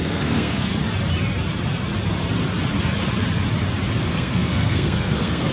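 Steady, even, low rushing background noise with nothing standing out from it.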